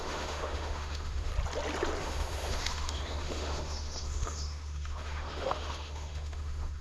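Stream water running and splashing, a continuous rushing hiss with a steady low rumble beneath it.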